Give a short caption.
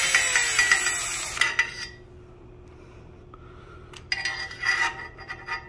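Power drill with a bit extension running in short runs to back out motorcycle bodywork screws.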